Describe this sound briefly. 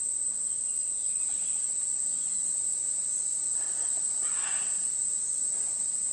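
Steady high-pitched drone of a tropical insect chorus, with a few short harsh bird calls breaking in now and then, some in quick pairs.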